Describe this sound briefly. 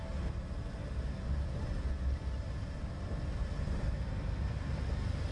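A vehicle driving along, its engine and tyres making a steady low rumble.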